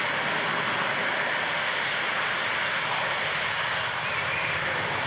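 Harrier jump jet's Rolls-Royce Pegasus vectored-thrust turbofan held at hover power, a loud, steady jet noise as the aircraft hangs in the air and descends for a vertical landing.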